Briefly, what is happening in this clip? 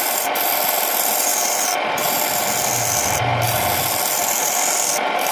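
Turning chisel cutting a spinning wooden mug body on a homemade wood lathe: a steady scraping hiss of the tool shaving the wood over the hum of the running machine.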